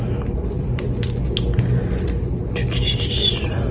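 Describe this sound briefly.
Foil wrapper of a bouillon cube being peeled open by hand.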